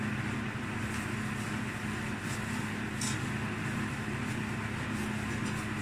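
A steady low mechanical hum runs throughout, with a few faint crinkles of plastic food-prep gloves and a lumpia wrapper being handled and rolled.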